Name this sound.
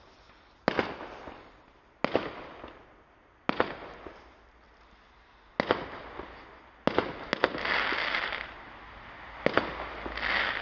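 fireworks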